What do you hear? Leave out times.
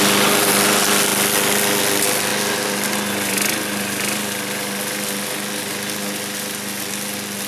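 Alpina BL 510 petrol walk-behind lawn mower running at a steady speed while cutting dry, tall grass.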